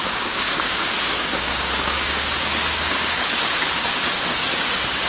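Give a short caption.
Steady hiss of rain and running water in the open.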